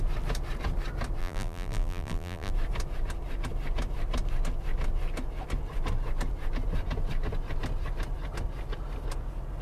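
Rapid, even ticking inside a 2023 Peugeot Landtrek's cabin, about four to five clicks a second, over a faint steady hum. The ticking keeps going and dies away near the end.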